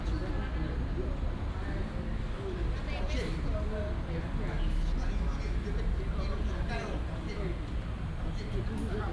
in the Park, Traffic sound, sound of birds
10 April, ~16:00